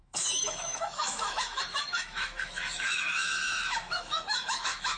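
A person laughing hard in quick gasping bursts, with shrieks mixed in, starting suddenly about a third of a second in.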